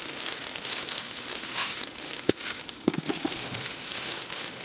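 Plastic-gloved hands mixing drained tuna flakes with a white seasoning powder in a stainless steel bowl: the gloves crinkle and the flakes rustle, with a sharp knock about two and a half seconds in and a few smaller clicks just after.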